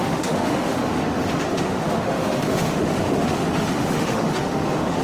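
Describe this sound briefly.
Cabin sound of a 2001 New Flyer C40LF transit bus under way, its Cummins C Gas Plus natural-gas engine and Allison B400R automatic transmission running steadily under road noise, with scattered rattles from the body.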